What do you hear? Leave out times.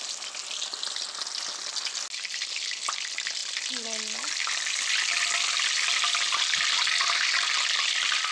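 Cornflour- and spice-coated fish fillet frying in hot oil in a pan.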